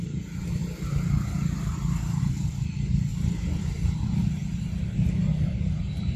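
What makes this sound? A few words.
engine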